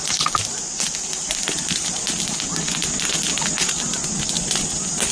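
Small open fire of dry chalaru crackling, with irregular sharp pops, as corn cobs roast in it.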